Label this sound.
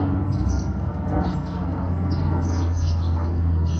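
turboprop airliner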